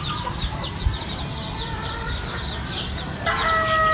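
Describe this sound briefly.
Chickens clucking and calling in the background.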